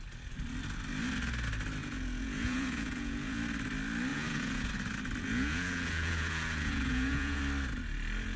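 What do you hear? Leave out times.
Vehicle engine running and revving, its pitch rising and falling again and again, with rattling and clatter throughout.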